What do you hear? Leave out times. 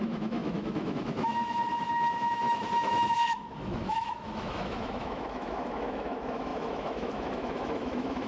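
Steam locomotive running, with a steady rush of rail and exhaust noise.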